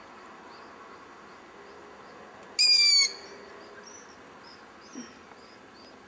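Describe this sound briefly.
Owl chick screaming from a tree.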